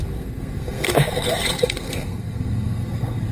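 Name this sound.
splash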